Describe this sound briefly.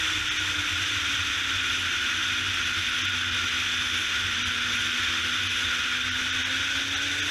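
Steady rush of wind over a camera riding on a Suzuki GSX-R sport bike at speed.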